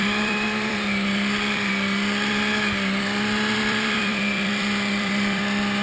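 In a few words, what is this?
snowmobile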